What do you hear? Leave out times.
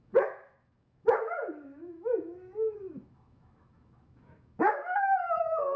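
An 8½-month-old German Shepherd howling.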